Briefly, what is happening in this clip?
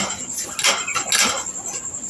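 Guinea pigs moving about in a wire cage on a plastic mesh floor: irregular sharp clicks and taps, in clusters through the first two-thirds.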